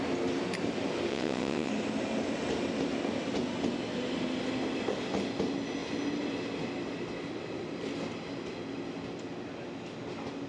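JR West 115 series electric train pulling away: the motors hum and the wheels click over the rail joints, and the sound fades slowly as the train moves off.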